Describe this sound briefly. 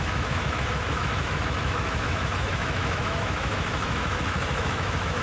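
T-25 tractor's two-cylinder air-cooled diesel running steadily under load while pulling a plough, an even, fast chug with no change in speed.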